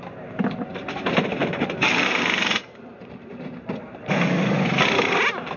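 Pneumatic impact wheel guns rattling in two short bursts during a racing-car wheel change, the first about two seconds in and a longer one just past four seconds.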